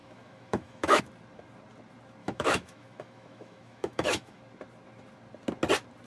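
Shrink-wrapped cardboard trading card boxes being handled and stacked on a desk: four pairs of short scraping, rustling sounds about a second and a half apart.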